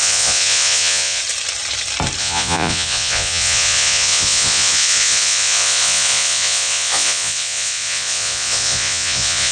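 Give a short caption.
A dense, steady hiss that starts suddenly just before and runs on, with a few light clicks and knocks.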